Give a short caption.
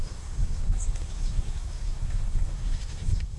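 Open-field ambience.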